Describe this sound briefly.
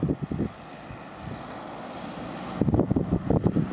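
Gusty wind buffeting the microphone in irregular low rumbles, while a car passes on the road.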